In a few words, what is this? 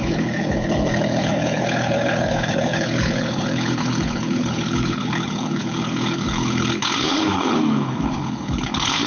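car engine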